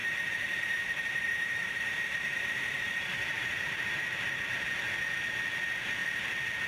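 Jet engines of A-10 Thunderbolt II and F-16 fighters running on the ground: a steady rushing noise with a constant high-pitched whine.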